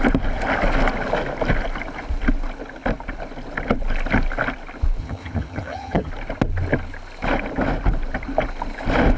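Whitewater rapids rushing around a kayak, with repeated sharp splashes and knocks of the paddle blades striking the water and the boat.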